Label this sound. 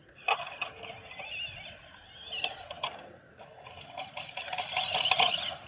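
RC car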